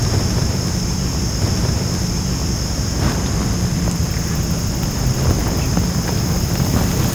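Steady chorus of insects singing in the woods: an even, high-pitched trill with no breaks, with a few faint scattered ticks or rustles.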